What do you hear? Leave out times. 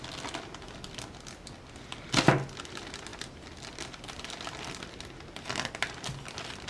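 Plastic mailer bag crinkling as it is handled and opened, with scattered sharp crackles.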